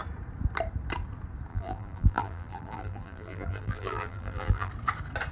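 Weimaraner–Labrador mix dog eating a raw meal from a stainless steel bowl: wet licking and chewing, with scattered clicks and knocks of teeth and food against the metal bowl as it breaks open a raw chicken egg.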